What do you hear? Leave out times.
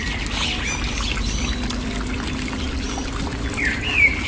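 Water pouring and trickling steadily from a miniature water pump's outlet into a small channel.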